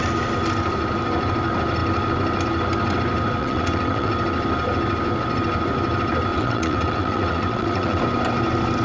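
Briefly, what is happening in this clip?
Benchtop drill press motor running with a steady whine while drilling a hole through a leather belt strap.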